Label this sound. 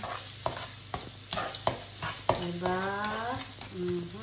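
frying pan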